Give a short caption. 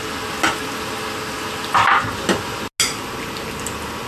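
Silicone spatula knocking and scraping in a nonstick frying pan as tomato-and-egg beef stew is turned out onto a ceramic plate. About five sharp knocks of pan and utensil against the dishes come over a faint steady hiss.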